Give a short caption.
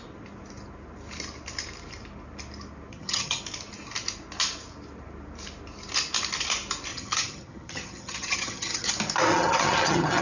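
Hands unboxing a toy: intermittent handling of packaging and plastic parts, with rustling and small clicks.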